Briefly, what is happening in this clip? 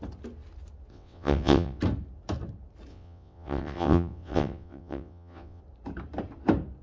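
An aftermarket LED taillight assembly knocking and clunking as it is pushed and seated into a Ford F-150's taillight pocket, in a series of irregular knocks.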